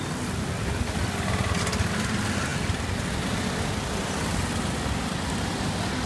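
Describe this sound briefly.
Busy street traffic noise: a steady low rumble of engines, including auto-rickshaws.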